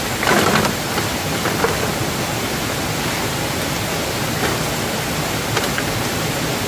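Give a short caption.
A steady rushing hiss.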